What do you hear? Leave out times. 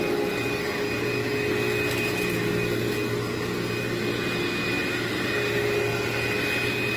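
Upright vacuum cleaner running steadily, a constant motor whine and hum, as it is pushed back and forth over carpet.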